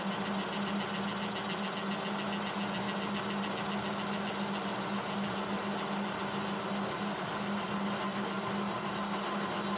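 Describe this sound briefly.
Horizontal milling machine running, its side-milling cutter cutting a spline groove along a Delrin shaft: a steady mechanical hum with a high whine.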